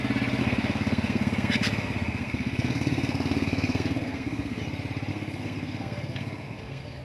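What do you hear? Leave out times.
An engine running steadily close by.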